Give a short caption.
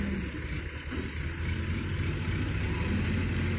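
Diesel engines of several hydra mobile cranes running steadily under load while lifting and shifting a boat.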